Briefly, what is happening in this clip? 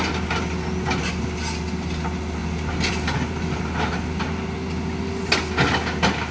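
Tata Hitachi Zaxis 220 excavator's diesel engine running steadily while it shifts stone.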